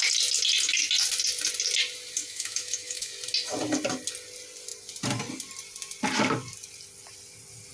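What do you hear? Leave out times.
Marinated fish pieces deep-frying in hot oil in a kadai.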